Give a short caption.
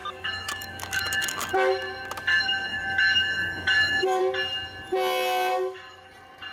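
Tri-Rail commuter train's horn sounding a series of blasts as it runs into a grade crossing: several short and medium blasts.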